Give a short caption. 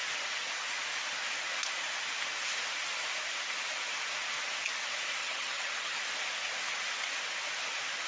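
Steady rushing of river water.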